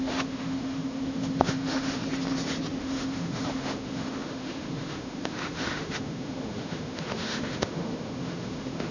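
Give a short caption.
Crochet hook working yarn through stitches: repeated short rustling scrapes of the yarn against the hook, picked up close by a clip-on microphone, over a steady low hum. A few sharp ticks stand out.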